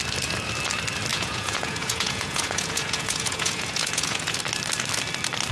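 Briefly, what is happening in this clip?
Fire crackling as dry leaves burn in a house's rain gutter: a dense, irregular run of sharp pops and snaps over a low hiss.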